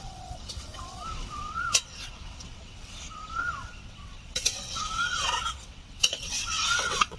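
A spatula stirring curry in a cooking pan, scraping and clinking sharply against it four times. A bird calls repeatedly in the background with short rising-and-falling notes.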